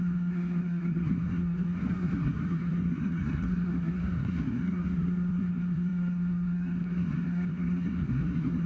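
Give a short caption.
Piston engine of a light aerobatic propeller plane running steadily in flight, heard from inside the cockpit as a loud, unbroken drone with rushing air noise.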